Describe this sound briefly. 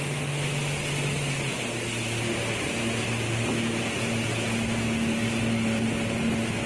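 Yamaha jet boat running under way: a steady engine and jet-drive drone over a rush of water and wind.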